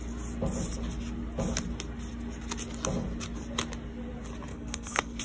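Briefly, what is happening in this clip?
Close handling of packaging: scattered rustles, small clicks and taps of cardboard and plastic, over a low steady room hum.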